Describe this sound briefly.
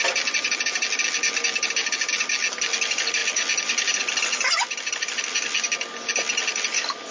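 Churchill Redman shaper's table-elevating gears turned by a hand crank: scattered metallic clicks and knocks.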